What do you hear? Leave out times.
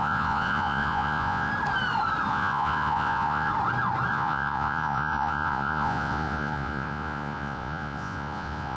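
Emergency vehicle sirens passing on a city street.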